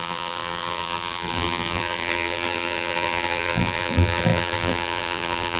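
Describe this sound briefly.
Pneumatic rosin press starting its press.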